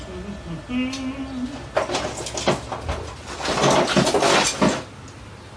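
Brief wordless humming, then a run of rustling and clattering knocks from things being shifted around while searching for a multimeter, loudest about four to five seconds in.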